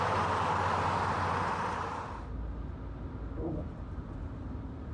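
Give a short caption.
Steady roar of fast freeway traffic, mostly tyre noise, with a low hum beneath.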